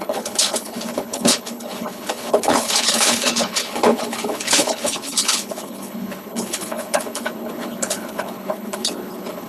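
Large paper sheets rustling and crinkling against a wall while masking tape is pulled and pressed on, with scattered light taps over a faint steady hum. The sound cuts off suddenly near the end.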